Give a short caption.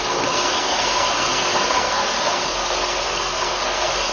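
Belt sander running steadily with a high whine as a curved wooden blade blank is pressed against the belt.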